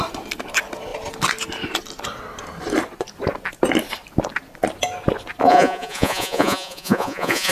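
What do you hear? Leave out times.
Eating sounds at a table: slurping soup from a steel bowl, chewing, and light clinks of spoons and skewers.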